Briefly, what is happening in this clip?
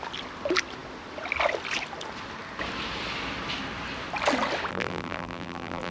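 Water sloshing and small splashes as a caught black bass is lowered by hand into the water and released.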